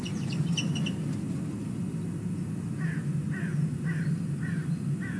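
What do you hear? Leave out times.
Steady low rumble.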